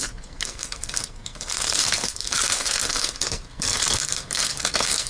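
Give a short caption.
Aluminium foil wrapper crinkling and rustling as it is peeled open and unfolded from a wedge of cheese, in crackly bursts with a couple of brief pauses.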